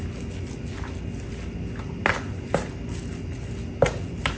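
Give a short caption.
Ground meat being stirred in a plastic bowl with a plastic spoon: soft working of the meat, with half a dozen scattered sharp clicks and knocks as the spoon strikes the bowl.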